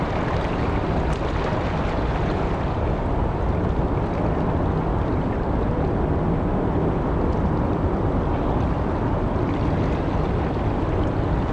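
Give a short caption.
Steady, loud rushing noise of wind buffeting the microphone by the harbour water.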